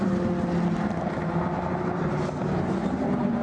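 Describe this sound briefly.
WTCC touring cars' 1.6-litre turbocharged four-cylinder engines running hard as the cars race past, their engine note climbing slowly as they accelerate.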